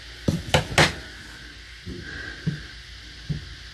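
Plastic Memento ink pad case being handled: a few short light clicks and knocks, the loudest about a second in, then a couple of fainter taps.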